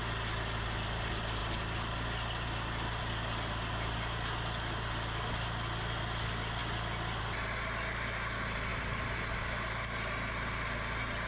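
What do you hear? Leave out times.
Small Honda gasoline engine on a horse-drawn forecart running steadily at constant speed, driving a rotary hay tedder as it tosses the hay. The hum holds one pitch throughout, with a few abrupt shifts in tone.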